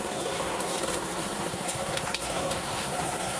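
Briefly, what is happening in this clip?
FJZ-4 vial powder filling, stoppering and capping machine running: a steady mechanical hum made of many tones, with scattered light clicks.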